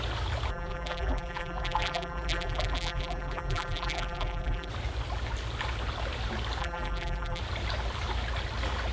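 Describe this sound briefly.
Small creek flowing and trickling steadily.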